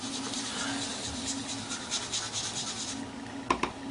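Sponge dauber dabbing ink onto cardstock around a balloon die used as a mask: a quick run of faint, soft pats that stops about three seconds in. A couple of light clicks follow near the end.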